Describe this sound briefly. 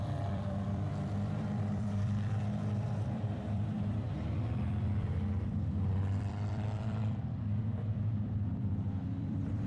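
Several tuner-class race cars running laps on an oval, a steady engine drone with pitch rising and falling as cars pass by.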